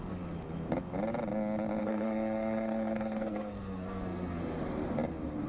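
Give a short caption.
Yamaha RX-King's single-cylinder two-stroke engine under way on a ride.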